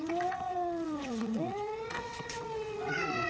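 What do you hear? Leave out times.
Domestic cat yowling angrily, a drawn-out caterwaul wavering up and down in pitch. The yowl comes in two long stretches.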